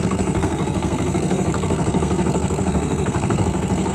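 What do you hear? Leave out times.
A small 4 hp single-cylinder diesel boat engine running steadily at constant speed with a rapid knocking beat, driving the propeller shaft of a wooden boat under way.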